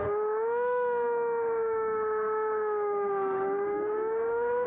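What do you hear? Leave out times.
Racing motorcycle engine under hard acceleration, heard from on board.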